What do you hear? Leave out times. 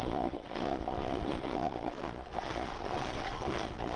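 Wind rushing over an action camera's microphone together with skis hissing and scraping over snow during a fast downhill run, with irregular rough patches.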